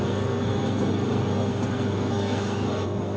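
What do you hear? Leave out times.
Metal lathe's steady machine hum after the cut has stopped.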